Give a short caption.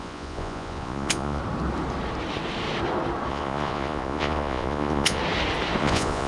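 Bonsai pruning scissors snipping twigs of Lonicera nitida: a few sharp, widely spaced clicks of the blades closing.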